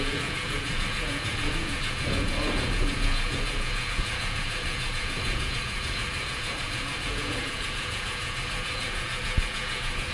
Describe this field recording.
soundmap international, social ambiences/ listen to the people - in & outdoor nearfield recordings